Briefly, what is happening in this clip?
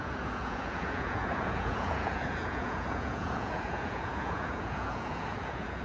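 Steady rush of road traffic noise from passing cars.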